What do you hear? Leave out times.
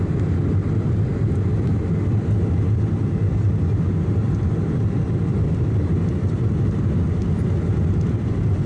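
Embraer 190 jet engines heard from inside the cabin.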